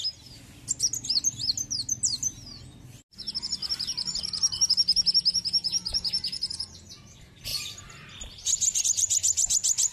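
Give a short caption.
Kolibri wulung sunbird singing.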